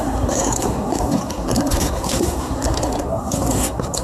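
Scattered clicks, scrapes and crunches of a tree climber working on the trunk in steel climbing spurs while handling his rope lanyard and its hardware. One sharper crack comes a little past halfway.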